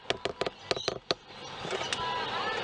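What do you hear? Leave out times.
Handling noise from a camera being adjusted on its tripod.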